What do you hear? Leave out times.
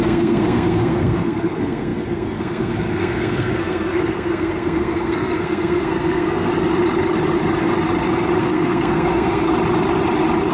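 Scania P280 fire engine's diesel engine running steadily as the appliance pulls slowly away and comes closer.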